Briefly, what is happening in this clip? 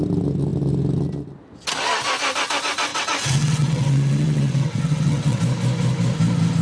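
Nissan Skyline GT-R R33's RB26DETT inline-six idling steadily.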